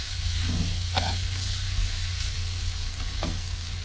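Chopped garlic sizzling in hot oil in a steel wok, stirred with a metal spatula that scrapes against the pan a few times.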